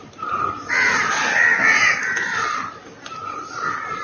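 Crows cawing, faint, a wavering run of calls from about a second in to about three seconds in.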